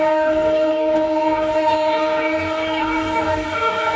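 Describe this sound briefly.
Indian Railways locomotive horn sounding as the train approaches.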